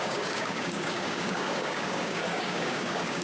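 Water rushing steadily along a water-ride channel, an even rushing noise that eases off slightly near the end.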